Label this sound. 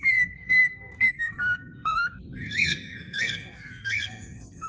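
cockatiel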